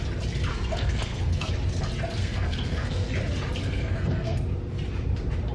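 Water running from a tap and splashing, with many small irregular drips and spatters over a steady hiss.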